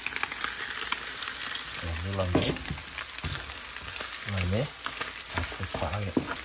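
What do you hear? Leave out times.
Scrambled eggs and cooked rice frying in a hot pan, sizzling steadily while a wooden spatula stirs and scrapes through them.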